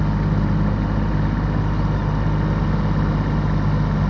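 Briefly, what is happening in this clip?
Steady low mechanical hum with several held tones, like a motor or engine running continuously.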